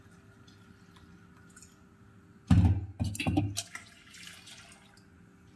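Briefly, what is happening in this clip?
Kitchen sounds of tea being made: water dripping into a pan.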